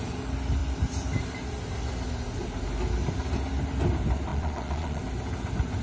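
Komatsu PC200 hydraulic excavator's six-cylinder diesel engine running steadily while the machine works, swinging its boom and lowering its arm.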